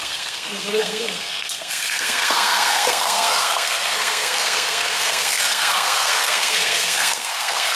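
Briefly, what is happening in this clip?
Chicken pieces sizzling in oil and masala in an aluminium kadai, being slow-fried for kosha with the chicken giving off its own oil.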